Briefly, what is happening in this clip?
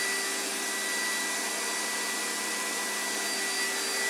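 Upright vacuum cleaner running on carpet.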